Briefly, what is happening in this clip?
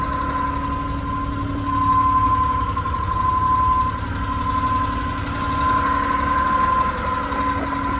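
1993 Suzuki Carry DD51T mini truck's small three-cylinder engine idling steadily, with a steady high whine over the running.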